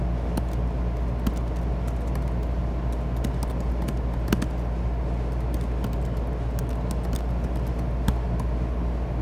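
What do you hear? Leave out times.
Computer keyboard keystrokes, scattered clicks with a few louder ones, over a steady low hum.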